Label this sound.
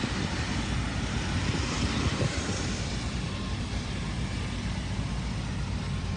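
vehicle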